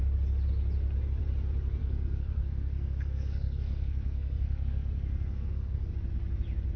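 A steady low mechanical hum, like a motor or engine running, with a few faint chirps about two and a half seconds in.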